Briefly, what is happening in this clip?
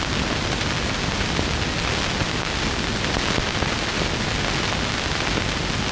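Steady hiss with a few scattered clicks.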